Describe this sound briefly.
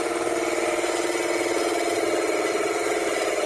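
Small benchtop metal lathe running steadily, its motor and belt drive humming as it spins a chucked aluminium beer can.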